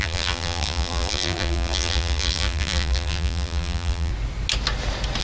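A few faint, scattered clicks and taps of metal parts and hand tools being handled during the cylinder-head strip-down, with one sharper click a little before the end, over a low steady hum.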